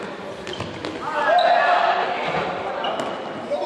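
Voices shouting and calling out in a reverberant sports hall, loudest about one and a half seconds in, with a few sharp thuds of balls bouncing and striking the hard court floor.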